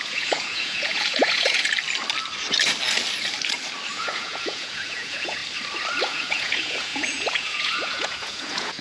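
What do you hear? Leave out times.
Water sloshing and splashing around a kayak, with scattered sharp knocks and clicks.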